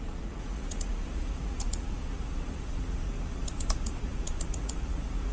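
Computer mouse buttons clicking: about a dozen sharp clicks in short groups of two to four, over a steady low hum.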